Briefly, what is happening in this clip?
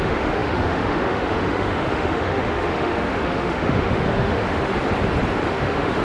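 Ocean surf breaking and washing in a steady, continuous rush of whitewater.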